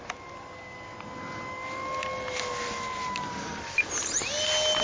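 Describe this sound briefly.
TechOne Neptune flying wing's 64 mm electric ducted fan whining in flight. The whine sinks slowly in pitch.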